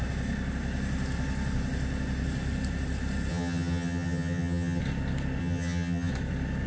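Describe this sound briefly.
New Holland Workmaster 40 compact tractor's three-cylinder diesel engine running steadily at a constant speed.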